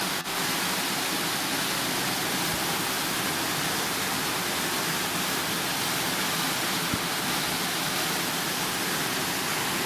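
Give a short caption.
Water gushing from a burst water main: a tall jet spraying up and falling back, with a steady, loud rushing noise.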